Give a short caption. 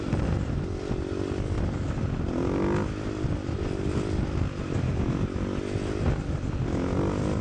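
Single-cylinder four-stroke 450 supermoto engine being ridden hard.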